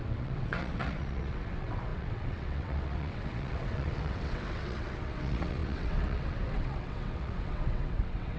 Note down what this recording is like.
Various shops voices, Traffic Sound, walking on the Road, Sony PCM D50+ Soundman OKM II